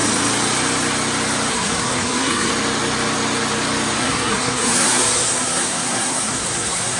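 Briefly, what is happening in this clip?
Wood-Mizer LT28 portable sawmill's engine running steadily.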